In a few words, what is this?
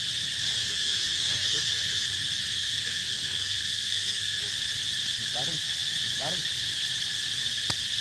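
insects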